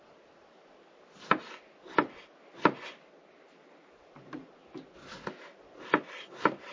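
Kitchen knife slicing strawberries on a wooden cutting board: sharp knocks of the blade on the board, three loud ones starting about a second in, a few softer cuts, then two more loud knocks near the end.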